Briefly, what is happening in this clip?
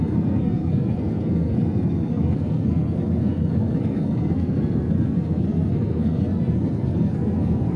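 Airliner cabin noise heard from a window seat over the wing: the steady rush of the engines and airflow, with a faint steady hum underneath, as the plane descends on approach to landing.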